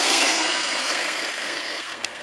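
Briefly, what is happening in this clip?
Himoto 1:10 short course RC truck driving on gravel: its motor whine and the crunch of its tyres rise and fall as it comes and goes.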